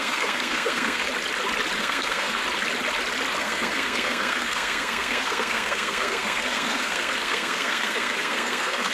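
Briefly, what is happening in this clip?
Small, shallow woodland stream running over stones: a steady rushing trickle of water.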